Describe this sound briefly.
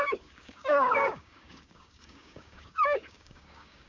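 A pack of Ariégeois scent hounds baying.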